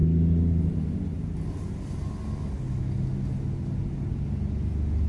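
Steady low engine rumble with a few held low tones that shift slightly in pitch, and a short click near the end.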